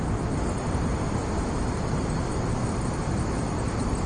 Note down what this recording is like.
Recorded in a canoe under the Congress Bridge with a Marantz PMD661 and a pair of DPA4060s